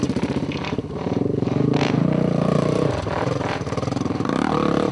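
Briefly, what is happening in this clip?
Off-road dirt bike engine revving hard in rising and falling bursts.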